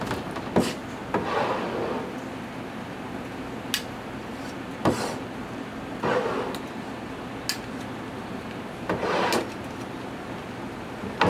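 A large kitchen knife knocking down onto a wooden cutting board, about six sharp separate strikes spread unevenly, with a few short scraping sounds between them as the meat is moved. A steady hum runs underneath.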